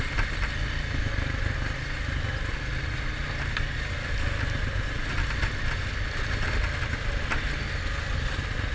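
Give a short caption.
Honda ATV engine running steadily on the trail.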